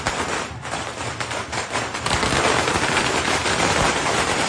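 Strings of firecrackers going off in rapid, dense crackling, growing thicker and louder about two seconds in.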